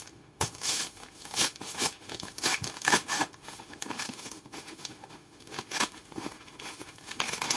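Wrapper of a Turbo Attax Formula 1 trading-card packet being torn open and crinkled by hand, in a run of irregular rips and rustles.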